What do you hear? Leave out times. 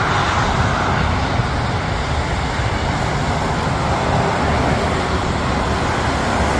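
Jet roar of a Boeing 737-800's twin CFM56-7B turbofan engines on final approach to landing.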